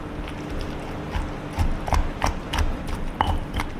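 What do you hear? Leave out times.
Stone pestle pounding and grinding wet sambal of fried chilies, tomato, shrimp paste and palm sugar in a heavy stone mortar.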